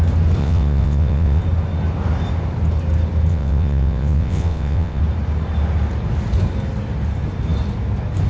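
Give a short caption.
A Scania N230UD double-decker bus's five-cylinder diesel engine, heard from a passenger seat inside, running steadily under load at road speed with road noise.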